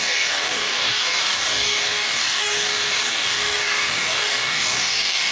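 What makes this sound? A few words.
jet engine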